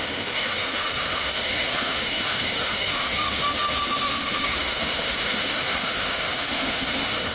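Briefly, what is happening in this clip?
3D-printed plastic planetary gearbox driven by an electric motor at full power, with its gears meshing at high speed in a loud, steady whirring rattle.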